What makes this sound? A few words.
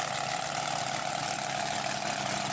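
engine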